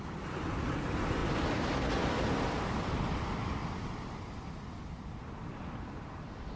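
Ocean surf: a wave breaking, swelling to its loudest about one and a half seconds in, then easing into a steady wash of churning white water.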